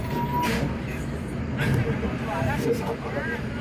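Steady low rumble of a bus's engine and road noise heard from inside the cabin while driving slowly. A voice speaks a few indistinct words in the second half.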